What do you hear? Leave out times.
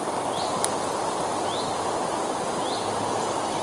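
Woodland ambience.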